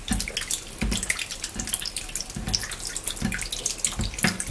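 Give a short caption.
A hand squeezing and turning pieces of raw pork in a ceramic bowl of wet marinade: irregular wet squelching and smacking.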